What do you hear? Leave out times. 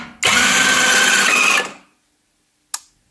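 Electric motors of a GLK motorcycle landing gear running as the switch is worked.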